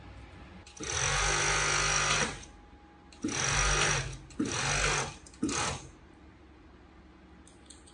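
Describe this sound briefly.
Industrial four-thread overlock sewing machine (serger) stitching fabric in bursts.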